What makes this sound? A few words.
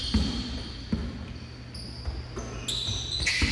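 basketball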